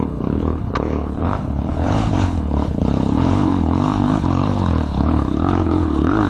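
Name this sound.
dirt bike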